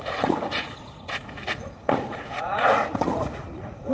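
Tennis balls struck by rackets in a baseline rally on a clay court: sharp pops about half a second in and again just after three seconds, the loudest, with a fainter hit near two seconds.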